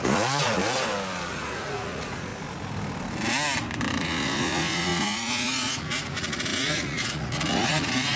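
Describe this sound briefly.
Hill-climb racing motorcycle engine revving hard.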